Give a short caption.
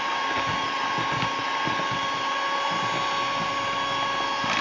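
Electric hand mixer running steadily at high speed, its beaters whipping eggs and sugar in a bowl until pale and thick, with a steady motor whine.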